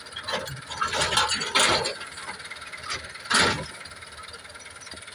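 Al-Ghazi tractor moving slowly as it pulls a towed wheat thresher into position, the machinery rattling and clanking in irregular louder bursts over the running engine.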